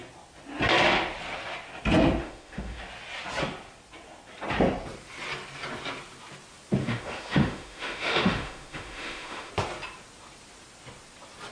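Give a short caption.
A plywood panel knocking and scraping against a wooden cabinet frame as it is worked into place: a string of hollow wooden thumps and short scrapes.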